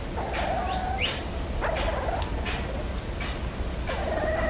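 A puppy barking and growling in a run of short, high-pitched calls, several in a row.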